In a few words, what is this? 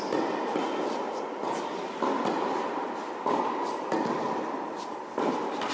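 tennis ball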